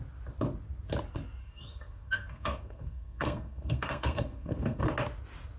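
Small clicks and light knocks of a carburettor being handled and pushed into place on a Stihl 028 AV chainsaw, with a brief high squeak about a second in.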